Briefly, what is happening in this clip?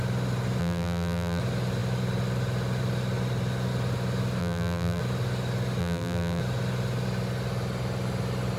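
Lancair Columbia 300's six-cylinder Continental piston engine and propeller running at a steady speed, a loud, unchanging low drone.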